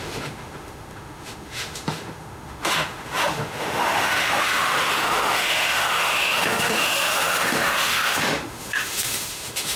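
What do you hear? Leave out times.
Siegley StS #7 bench plane taking one long stroke along a straight-grained pine board.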